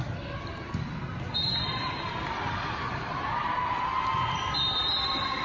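Indoor volleyball play in a large, echoing gym: dull thuds of the volleyball being hit and bouncing on the court. Voices and crowd noise grow louder about one and a half seconds in.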